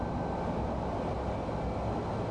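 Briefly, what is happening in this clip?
Burners of a large fire-test furnace firing: a loud, steady, even rushing noise.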